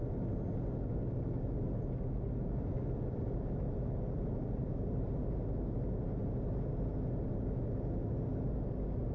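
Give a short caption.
Steady road and engine noise of a car cruising at freeway speed, heard from inside the cabin: an even low rumble that does not change.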